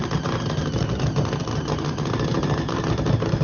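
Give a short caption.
Supercharged V8 of a blown flat-bottom drag boat, run on its trailer out of the water, idling with a rapid, choppy, loping beat.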